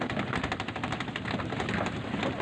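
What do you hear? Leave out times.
Continuous splashing and spattering of water with a dense run of small slaps and knocks, from small tuna being hooked, swung aboard a pole-and-line fishing boat and flapping on the deck.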